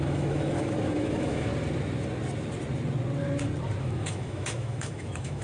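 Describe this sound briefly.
Large tailor's scissors cutting through blouse fabric: irregular sharp clicks of the blades, over a steady low background hum.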